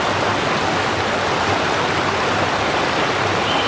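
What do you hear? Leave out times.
Steady rushing noise of running water, like a stream.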